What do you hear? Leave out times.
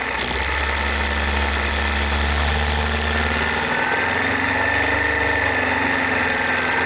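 Moto Guzzi Griso 8V's air-cooled 90° V-twin idling steadily, with the intake-air-temperature circuit in its stock "Normal" setting.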